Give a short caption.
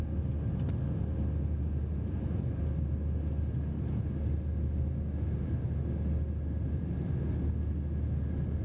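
Cabin noise inside an Airbus A319 climbing out after takeoff: the jet engines run at climb power as a steady low drone, with a faint steady whine above it.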